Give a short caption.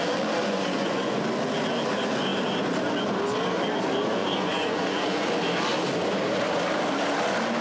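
A pack of sprint cars racing on a dirt oval, many engines running at once, their overlapping notes wavering up and down as the cars lap the track.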